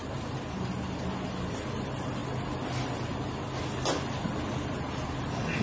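Steady low hum of room background noise, with a single sharp click about three and a half seconds in.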